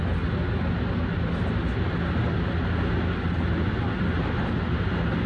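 Steady running noise inside a Tsukuba Express electric commuter train travelling at speed: an even, low rumble of wheels on rail and running gear.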